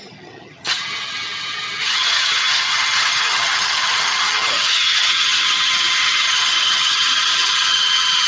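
Cordless impact driver with a socket driving a long lag screw into a wooden stump. A sharp click about half a second in, then the tool runs and gets louder about one and a half seconds in, running steadily under load and dropping slightly in pitch.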